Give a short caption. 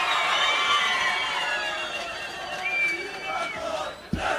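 A large outdoor crowd shouting and cheering, many voices at once.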